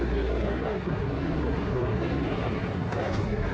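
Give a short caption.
Roadside traffic, with a heavy road vehicle passing.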